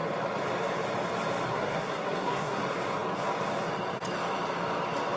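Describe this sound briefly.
Propane forge burner running with a steady roar.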